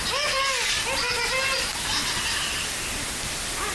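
High-pitched vocal squeals: several short calls that rise and fall in pitch, bunched in the first two seconds, then fading to faint room noise.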